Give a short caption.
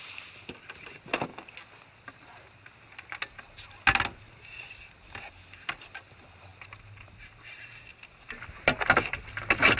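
Several sharp knocks and thumps of gear being handled on a kayak over a steady background of wind and water.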